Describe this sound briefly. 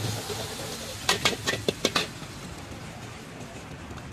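Food frying in a wok over a gas burner: a steady sizzle of oil.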